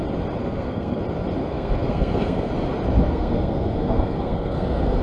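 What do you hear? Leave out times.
Ocean surf breaking and washing over a rock ledge, mixed with steady wind rumble on the microphone.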